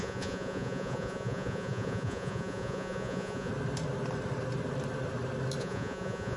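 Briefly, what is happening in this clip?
Metal tongs clicking a few times against a large stainless-steel stockpot while moving boiled pork pieces in the broth, over a steady machine hum.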